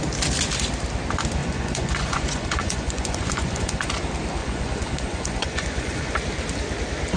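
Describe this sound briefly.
Open wood fire crackling, with sharp pops and snaps scattered irregularly over a steady hiss and low rumble.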